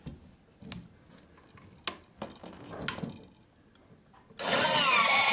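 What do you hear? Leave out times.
Copalum crimping tool crimping a Copalum connector onto an aluminum wire and its copper pigtail: a few light clicks.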